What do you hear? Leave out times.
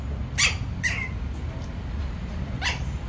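A litter of puppies play-fighting, giving short high-pitched squeaky yips and squeals about half a dozen times.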